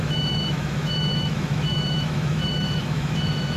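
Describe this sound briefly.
Mitsubishi Fuso Rosa minibus heard from inside the cabin.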